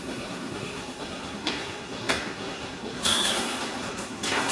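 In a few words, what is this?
metal gate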